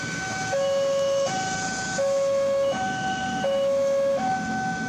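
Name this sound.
level crossing alarm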